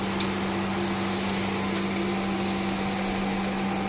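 Steady low machine hum with a constant hiss, like an electric fan or motor running, with a faint click about half a second in.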